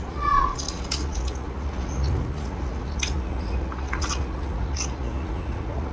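Close-up eating sounds of a person chewing a mouthful of rice and curry eaten by hand, with many short wet clicks and smacks of the mouth over a low steady hum.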